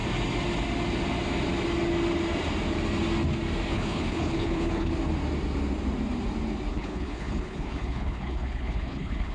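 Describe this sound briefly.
Heavy diesel machinery at work: Caterpillar wheel loaders and a loader-mounted Larue snow blower running steadily.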